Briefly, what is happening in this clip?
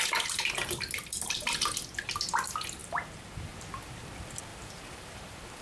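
Water splashing at a bathroom sink as a man washes himself by hand.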